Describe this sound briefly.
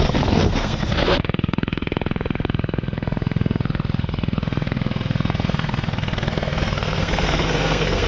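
Military helicopters flying low.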